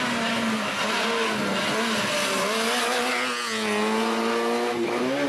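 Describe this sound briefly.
Peugeot 106 race car's engine revving hard and falling back again and again through the slalom.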